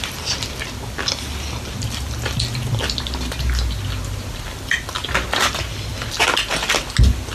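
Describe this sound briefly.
Chewing and biting sounds of people eating seafood boil.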